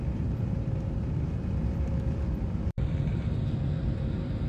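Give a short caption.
Airliner's jet engines at takeoff power, heard inside the cabin: a loud, steady rumble with a faint, thin steady whine.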